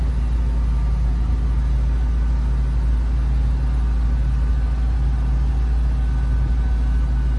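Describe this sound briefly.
A 1995 Ford scissor-lift dump truck's engine idling steadily while the hydraulic scissor lift lowers the dump bed.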